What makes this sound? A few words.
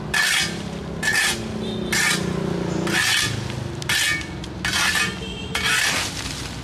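shovel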